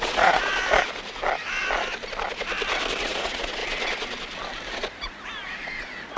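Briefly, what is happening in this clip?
Hooded crows cawing.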